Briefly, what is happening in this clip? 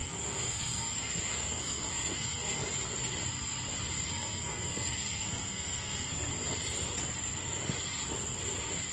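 Night chorus of crickets: a steady, unbroken high-pitched trill, with fainter insect buzzing beneath it.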